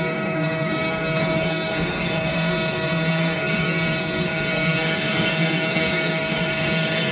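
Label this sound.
TIG welder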